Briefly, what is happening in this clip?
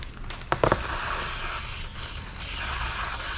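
Pump sprayer misting tack solution under paint protection film.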